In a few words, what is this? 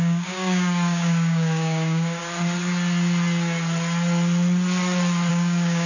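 sander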